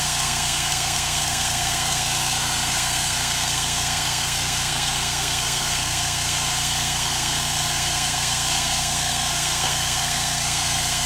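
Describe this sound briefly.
Engine of a portable band sawmill running steadily at idle while the blade is not cutting.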